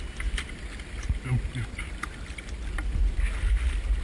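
Shallow stream water splashing and sloshing as the electro-fishers wade and sweep a hand net and the electro-fishing anode through it, over a low rumble, with a few small knocks.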